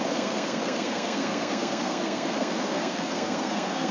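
Water pouring over a small weir, a steady rushing with no change in level.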